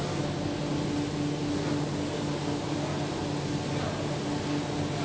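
Automatic spray-painting machine for MDF boards running: a steady rush of air with a constant low motor hum, and a short high hiss about four and a half seconds in.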